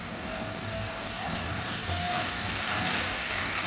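Model railway trains running on the layout: a steady electric motor whirr and wheel rumble on the track, with a faint whine, growing gradually louder as a train draws near.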